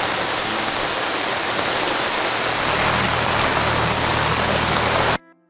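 Heavy rain pouring onto open water, a dense steady hiss that cuts off suddenly near the end.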